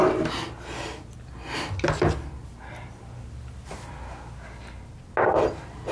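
Tableware being handled at a meal table: a soup ladle and small bowls knocked and set down, a few short clinks and knocks, the loudest a little over four and a half seconds in.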